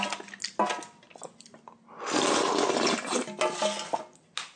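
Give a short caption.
Eating spicy ramyeon: noodles slurped in three long pulls, with many short clicks of utensils against the dish in between.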